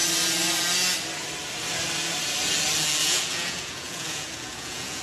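Several small 50cc dirt bike engines buzzing and revving as the bikes race around an indoor arena track. The sound is loud at first, then drops noticeably about a second in and again about three and a half seconds in.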